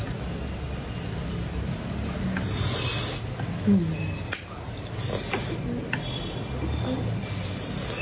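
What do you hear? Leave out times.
A person slurping instant ramen noodles.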